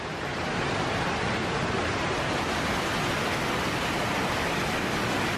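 Large waterfall falling into a canyon below, a steady, even rush of water.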